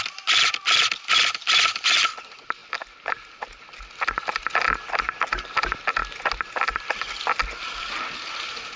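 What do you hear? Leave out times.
Airsoft electric gun (VFC MK18 Mod1 replica) firing.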